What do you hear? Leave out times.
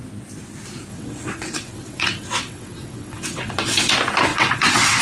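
A sheet of paper being handled: a few faint ticks.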